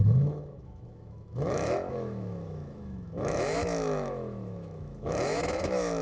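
Audi B8 RS4's 4.2-litre V8 free-revving through a Milltek Sport Super Non-Resonated exhaust, which keeps only the two rear silencers. There is one short sharp burst just after the start, then three longer revs about two seconds apart. Each rises fast and falls back toward idle.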